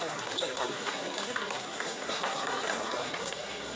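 Voices in a large indoor hall with quick footsteps on the court floor and one short, high shoe squeak about half a second in.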